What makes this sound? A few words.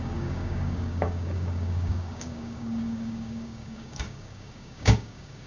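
metal plate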